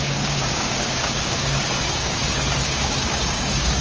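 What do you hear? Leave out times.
Heavy rain falling steadily on the pavement, the flooded street and the nearby roof edge.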